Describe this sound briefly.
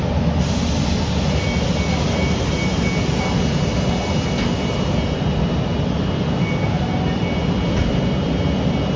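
City transit bus running, its engine and drivetrain rumbling steadily.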